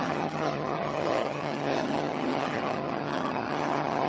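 Several motocross bikes' engines revving on the track, the pitch rising and falling as the riders work the throttle.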